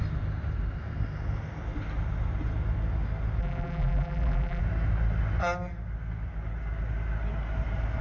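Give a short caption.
Semi trucks driving slowly past one after another: a steady deep diesel engine rumble.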